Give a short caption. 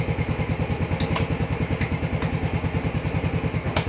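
Yamaha Mio Soul i 125 scooter's single-cylinder four-stroke engine idling steadily.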